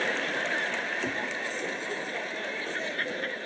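Audience in a large hall laughing, the laughter slowly dying down.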